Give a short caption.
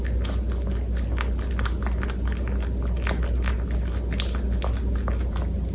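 A Pomeranian licking peanut butter off a plastic zip-lock bag laid over a wet canvas, making a continuous run of small, quick, wet licking clicks. A steady low hum runs underneath.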